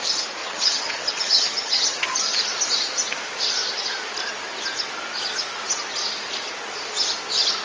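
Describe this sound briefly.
Small birds chirping in quick, busy runs of high notes, on and off throughout, over a faint steady background hiss.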